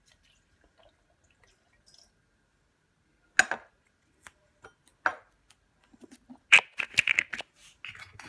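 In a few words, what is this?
glassware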